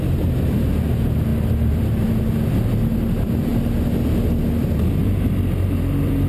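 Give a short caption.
BMW motorcycle engine running under way, its pitch rising and falling with the throttle through the bends, over a steady rush of wind noise.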